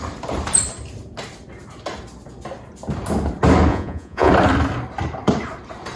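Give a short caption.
Knocks and rattles from a refrigerator door as a dog pulls it open and takes a plastic water bottle from the door shelf.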